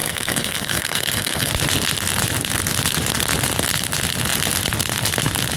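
Dry grass and brush fire crackling, with rapid irregular pops and snaps.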